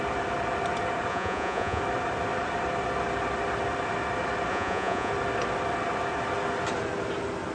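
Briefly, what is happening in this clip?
Colchester Triumph 2000 centre lathe running.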